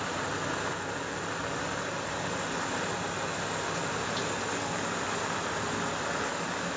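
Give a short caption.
Olympia ice resurfacing machines running as they drive over the rink: a steady, even machine noise with a low engine drone underneath.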